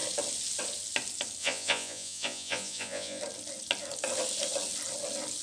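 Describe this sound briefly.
Butter melting and sizzling in a non-stick wok while a wooden spatula stirs it, tapping and scraping against the pan.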